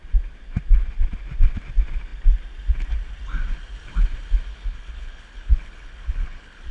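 A small mountain stream trickling and gurgling over rocks as a steady rush, with irregular low thumps throughout.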